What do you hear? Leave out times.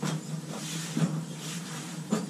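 Sheet-metal jacket panel of a Crown gas boiler being handled and fitted back on.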